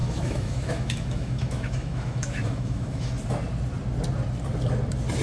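Scattered light clicks of metal chopsticks against a metal bowl, the sharpest about half a second in, over a steady low hum.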